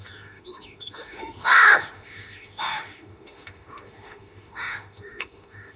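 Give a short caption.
House crows cawing.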